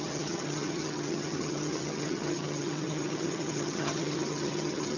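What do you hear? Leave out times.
Honeybee colony humming steadily, an even buzz with no breaks.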